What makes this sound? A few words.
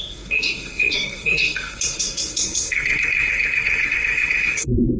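gull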